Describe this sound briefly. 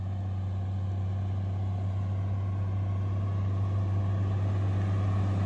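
Case IH Magnum 7240 Pro tractor's six-cylinder diesel engine running steadily under load, pulling a power-harrow seed drill.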